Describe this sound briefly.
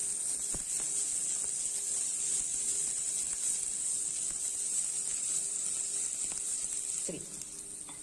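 Onion, garlic and chilli sizzling in a nonstick wok, stirred with a spatula that scrapes the pan.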